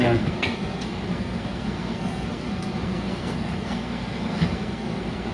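A few light metallic clinks of an open-end wrench against the fittings of a HydroVac vacuum brake booster while its top lock nut is adjusted, over a steady low hum.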